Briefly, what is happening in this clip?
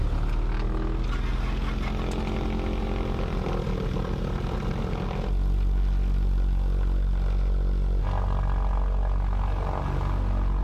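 Propeller engines of a small twin-engine passenger plane running, heard from inside the cabin.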